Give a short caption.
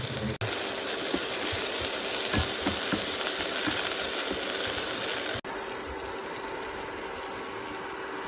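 Shredded banana flower frying in oil in a non-stick pan: a steady sizzle with scattered clicks of a spoon stirring against the pan.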